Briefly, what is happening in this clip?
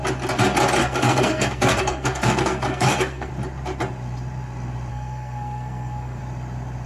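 Komatsu mini excavator's diesel engine running steadily.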